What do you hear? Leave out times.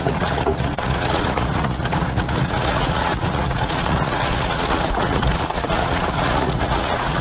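Black plastic trash bags rustling and crinkling continuously as they are handled and dug through, with scattered crackles and scrapes of trash shifting, over a steady low hum.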